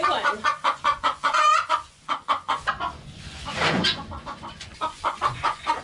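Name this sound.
chicken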